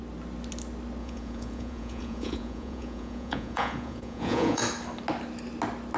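A soup spoon clinking and scraping against a ceramic soup bowl a few times in the second half, as soup is scooped up, the loudest clink about four and a half seconds in. Before that only quiet room tone with a faint steady hum.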